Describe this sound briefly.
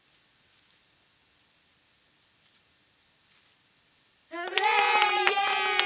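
Computer keyboard keystrokes.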